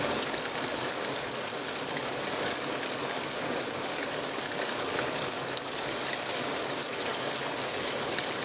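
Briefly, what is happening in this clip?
Steady rain falling on pine woodland and grass.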